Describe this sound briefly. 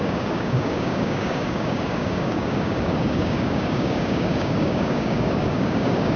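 Heavy ocean surf breaking continuously over rocks and around a sailboat: a steady, dense rush of churning water.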